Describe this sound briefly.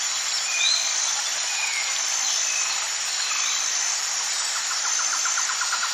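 Rainforest ambience.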